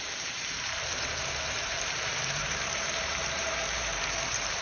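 Water poured in a thin stream into a hot pan of frying vegetables, with a steady sizzling hiss as it hits the pan.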